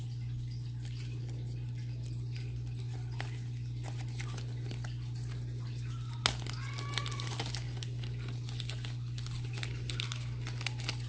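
Small clear plastic jewelry bag crinkling as it is handled, with scattered light clicks, busiest about six seconds in, over a steady low hum.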